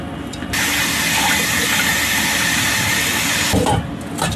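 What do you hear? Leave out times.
Kitchen tap water splashing into a stainless steel sink, with clattering of a metal bowl and strainer in short bursts.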